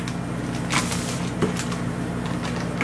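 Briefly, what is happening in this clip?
Packaging of a boxed anime figure being handled and opened.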